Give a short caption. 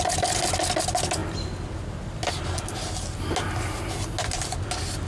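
Hardened paintbrush stirring fiberglass resin and catalyst in a plastic mixing cup, scraping and clicking quickly against the cup wall.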